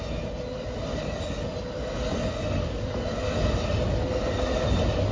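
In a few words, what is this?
train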